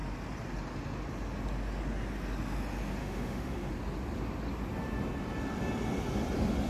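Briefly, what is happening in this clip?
Street traffic with a tram running in on its rails, a modern low-floor tram first.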